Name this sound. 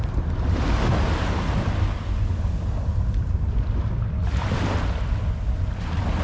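waves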